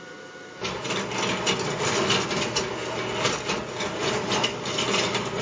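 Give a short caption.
Metal-cutting bandsaw sawing the gates and sprue off a cast aluminum bronze hatchet head: a steady motor hum under a dense rasping of the blade through the bronze.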